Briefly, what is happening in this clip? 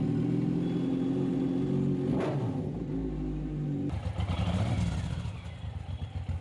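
A Kawasaki Ninja 1000's inline-four held at raised revs, steady.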